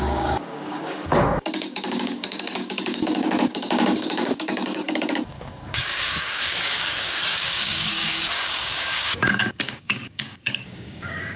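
Woodworking power tools in quick succession: a band saw humming at the start, a fast even rhythm of sharp scraping strokes for about four seconds, then an angle grinder fitted with a sanding pad sanding a wooden block as a steady high hiss for about three and a half seconds. Several sharp knocks of wooden pieces being handled come near the end.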